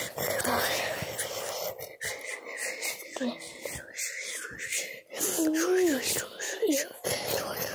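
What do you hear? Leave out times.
A child whispering and talking softly under his breath, with scattered clicks and rustles.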